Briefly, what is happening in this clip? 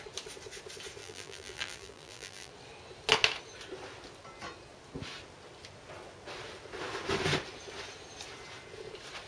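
Metal tools and brake parts handled by hand: scattered clicks and clinks of metal on metal.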